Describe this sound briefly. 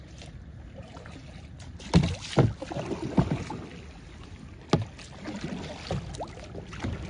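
Kayak paddling.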